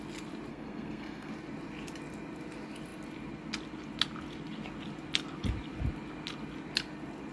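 Hands tearing apart crispy-skinned baked chicken: soft wet squishing with a few short, sharp crackles of the skin, and a couple of dull bumps about five and a half seconds in. A steady low hum runs underneath.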